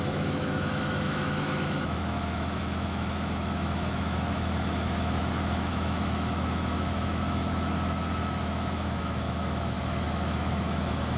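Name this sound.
fire engine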